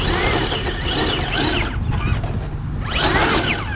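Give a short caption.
RC rock crawler's electric motor and drivetrain whining in repeated short bursts of throttle as it claws up a steep rock face, the pitch rising and falling with each burst.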